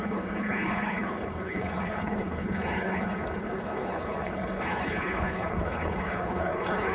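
Church bells ringing in a continuous peal: many overlapping tones sounding together, steady and without a break.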